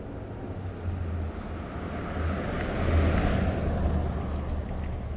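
Ride on an electric rental scooter: steady low road rumble and wind noise that swell to their loudest about three and a half seconds in.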